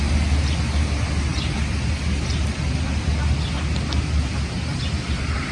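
Outdoor ambience: a steady low rumble under a soft even hiss, with a few faint, short high chirps scattered through.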